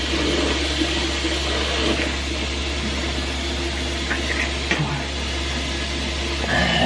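Bathroom tap running steadily into the sink while a man rinses his mouth under the stream, with a few short splashes and mouth sounds about halfway through and near the end.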